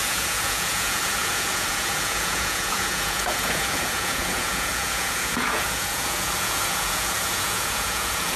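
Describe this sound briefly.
Steady sizzling hiss from hot carrot halwa cooked in ghee.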